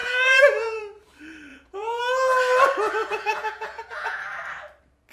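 A man laughing hard in high-pitched, wailing bursts: one about a second long, then a longer one from about one and a half seconds in that breaks into rapid pulses before dying away near the end.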